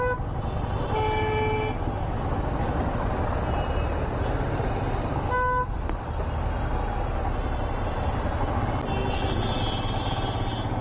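Royal Enfield Himalayan's single-cylinder engine running at low speed under a steady low rumble, while vehicle horns honk four times: one at the start, another about one and a half seconds in, a brief toot about five and a half seconds in, and a fainter, longer horn near the end.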